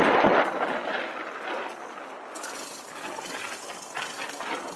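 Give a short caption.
Vintage Vespa VBB scooter's two-stroke single-cylinder engine pulling away and accelerating through the gears, its pitch rising and falling with each gear.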